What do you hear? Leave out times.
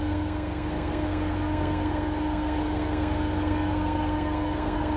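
Concrete line pump and truck mixer running with a steady drone.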